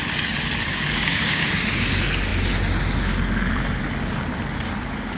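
A vehicle passing on a snowy, slushy road: tyre hiss swells to a peak about a second in and slowly fades, with a low rumble in the middle.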